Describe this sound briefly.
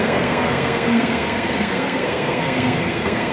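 Floor-scrubbing machine running with a steady mechanical drone.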